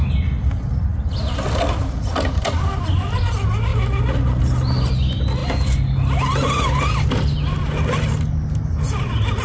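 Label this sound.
RC crawler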